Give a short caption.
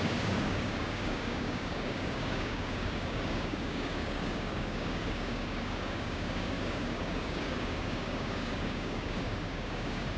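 Steady rushing and churning of a ferry's propeller wake behind the stern, over a low, steady engine hum, with wind buffeting the microphone.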